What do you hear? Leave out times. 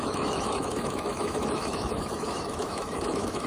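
Traxxas Stampede RC monster truck driving over a gravel road, heard from a camera mounted on its body: a steady, unbroken rush of electric motor, drivetrain and tyre noise.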